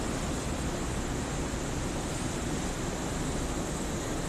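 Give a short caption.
Kintetsu electric train pulling slowly into an underground station platform: a steady rumble of wheels on rail, echoing off the platform walls.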